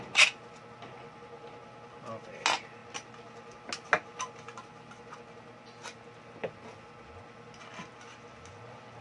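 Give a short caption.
Scissors snipping through a thin aluminium soda can, with sharp clicks and crinkles of the can's metal as it is cut and handled.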